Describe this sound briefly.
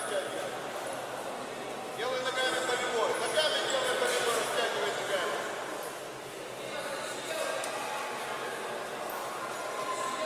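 Voices calling out, unclear and without words the recogniser could catch, over the background of a sports hall.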